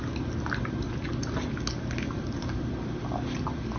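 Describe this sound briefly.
Dog chewing treats it has worked out of a rubber Kong toy: faint, scattered crunches and clicks.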